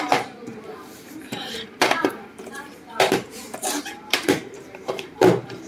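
Plastic DVD cases being handled and set down on a cloth-covered table: a series of sharp clicks and knocks as the cases tap against each other and the table.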